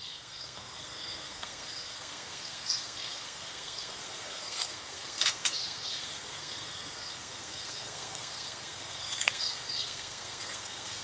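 Outdoor ambience: an insect's steady, high-pitched pulsing trill over a low hum, with a few sharp clicks, the loudest pair a little before the middle.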